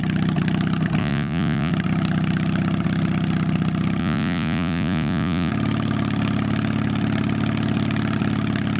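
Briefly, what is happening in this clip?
A 1983 Yardman MTD garden tractor's engine running steadily while the tractor drives across grass, heard up close from the seat.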